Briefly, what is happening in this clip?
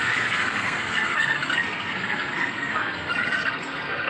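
Australasian gannet colony calling.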